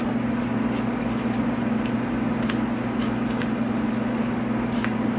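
Small knife blade cutting and scraping the shaft of a feather quill, giving irregular small ticks and clicks as the nib is shaped; the sharpest click comes near the end. A steady low hum runs underneath.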